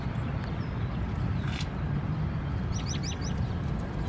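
Outdoor park ambience: a steady low rumble, with a small bird giving four quick, high, rising chirps about three seconds in. A single sharp click comes a little before the two-second mark.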